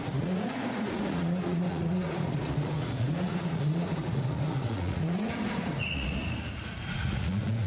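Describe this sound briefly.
Nissan Skyline R34's straight-six engine revving.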